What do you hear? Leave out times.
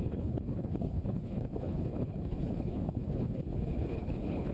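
Motorcycle ridden on the road, heard from the rider's helmet.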